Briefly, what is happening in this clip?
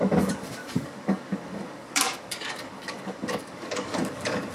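Irregular clicks, taps and light metallic clanks of hand tools and metal parts being handled while assembling a band saw, the knocks coming in quick clusters with short pauses between them.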